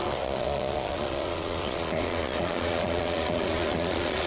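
Steady hum of running workshop machinery, joined about halfway through by evenly spaced knocks about twice a second.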